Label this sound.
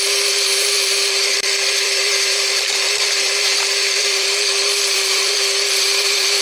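lathe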